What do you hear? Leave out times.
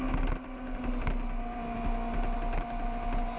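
Vehicle engine running steadily on a race track.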